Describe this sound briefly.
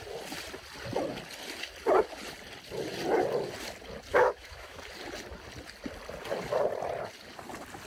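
Water sloshing and splashing as golden retrievers wade and swim through shallow water at the shore.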